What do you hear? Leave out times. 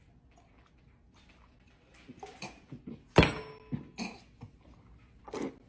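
Someone drinking from a glass.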